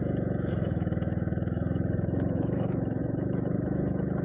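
Motorcycle engine running at a steady speed while being ridden, with a rapid, even pulse.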